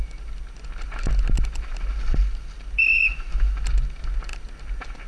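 Mountain bike descending a rough dirt trail, heard from a helmet-mounted camera: wind buffeting the microphone, with scattered sharp knocks and rattles from the bike over the ground. About three seconds in, a short high whistle-like tone sounds once.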